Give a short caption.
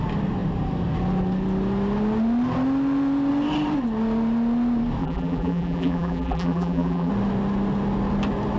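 Nissan GT-R R35's twin-turbo V6 engine heard from inside the cockpit at racing pace.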